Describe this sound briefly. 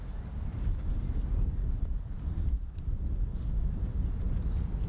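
Wind buffeting the microphone: a loud low rumble that swells and eases without a break.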